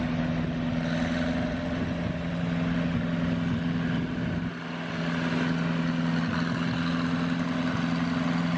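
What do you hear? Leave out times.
Farm tractor engines, John Deeres among them, running steadily at low speed as the tractors pass one after another. The engine hum is steady.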